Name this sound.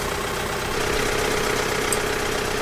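tractor hitch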